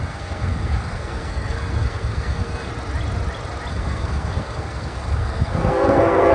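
A CSX locomotive's air horn starts sounding about two thirds of the way in, a loud chord of steady tones over a low background rumble: the train is warning as it nears the grade crossing.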